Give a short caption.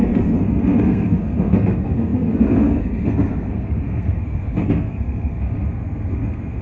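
JR West 221 series electric train running at speed, heard from inside the car: a steady rumble of wheels on rail with repeated clicks and knocks from rail joints.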